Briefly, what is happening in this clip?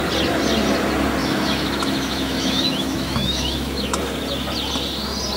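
Small birds chirping and twittering in quick, repeated short calls over a steady low background noise.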